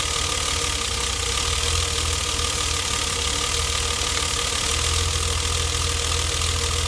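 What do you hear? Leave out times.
BMW M20B20 inline-six engine idling with its freshly rebuilt cylinder head and new camshaft. It runs fairly evenly, with a slight, smooth rise and fall in its low note.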